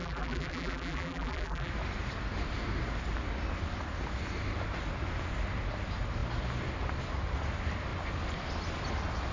"Coucher de soleil au parc Valentino, rive droite du Pô, deux mois après, aux temps du COVID19": soundwalk
Chapter LXXXI of Ascolto il tuo cuore, città. I listen to your heart, city
Tuesday, May 19th 2020. San Salvario district Turin, to Valentino, walking on the right side of Po river and back, two months after I made the same path (March 19), seventy days after (but day sixteen of Phase II and day 2 of Phase IIB) of emergency disposition due to the epidemic of COVID19.
Start at 8:36 p.m. end at 9:25 p.m. duration of recording 48’41”. Local sunset time 08:55 p.m.
The entire path is associated with a synchronized GPS track recorded in the (kmz, kml, gpx) files downloadable here:
Torino, Piemonte, Italia